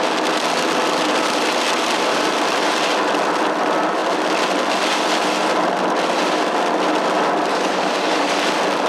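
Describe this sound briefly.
Steady car interior noise while driving on a wet road: an engine drone under tyre hiss that swells and fades a few times.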